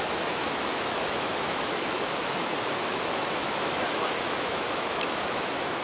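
Steady rushing of a whitewater river's rapids, an even noise with no let-up.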